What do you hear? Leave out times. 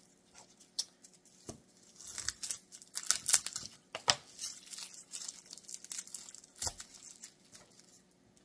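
Dry papery garlic skins crackling and tearing as a head of garlic is broken apart into cloves by hands in plastic gloves. The crackles come irregularly, with a few sharper snaps and knocks on the cutting board.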